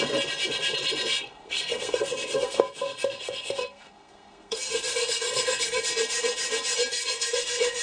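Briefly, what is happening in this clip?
A stiff hand brush scrubbing rust off a cast-iron Dutch oven lid in six bouts of hard back-and-forth scraping, with short pauses between them.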